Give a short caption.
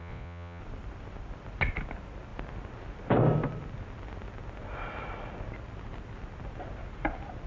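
Knives and forks clinking and tapping on china plates during a meal.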